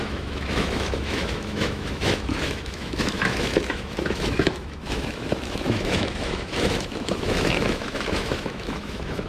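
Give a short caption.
Continuous rustling and crinkling of papers and belongings being rummaged through by hand, with scattered small knocks.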